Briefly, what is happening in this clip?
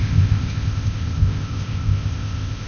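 Wind buffeting an outdoor camera microphone.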